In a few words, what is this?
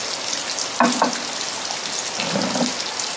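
sizzle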